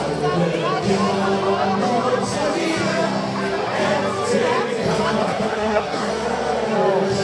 köln, alcazar - fc köln anthem
at this place, cologne carnival survives the whole year. what you hear is the hymn of cologne soccer club fc köln.
Cologne, Germany